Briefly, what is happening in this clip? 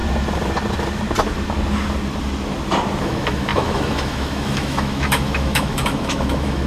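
Doppelmayr detachable chairlift terminal machinery running: a steady low hum with scattered clicks and rattles as the chair moves through the station.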